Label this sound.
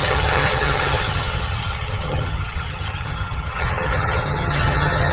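tractor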